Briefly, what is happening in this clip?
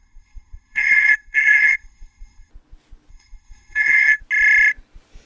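Ringback tone of an outgoing web-browser voice call.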